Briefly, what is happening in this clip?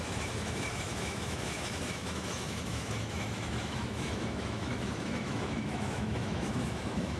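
Loaded rock hopper cars of a freight train rolling past in a steady rumble, wheels clacking over the rail joints.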